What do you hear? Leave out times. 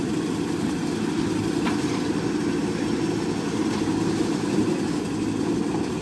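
JCB 3DX backhoe loader's diesel engine running steadily while the backhoe arm digs rock and swings it to the tipper truck. A few sharp knocks of bucket and stone are heard along the way.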